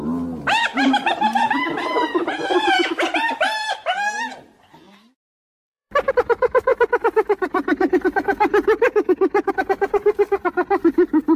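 Hyena calls. It opens with a low rising whoop, then a run of high, wavering cries rising and falling in pitch for about four seconds. After a short pause comes a fast pulsed laughing giggle at about seven notes a second.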